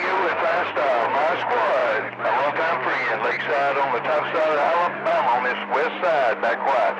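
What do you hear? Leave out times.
Garbled men's voices heard through a CB radio receiver, with talk running over one another, and a steady low hum underneath.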